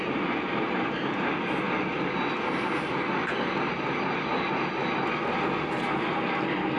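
Lionel O-gauge model trains running on the layout's track, a steady rumble of wheels and motors with faint clicks.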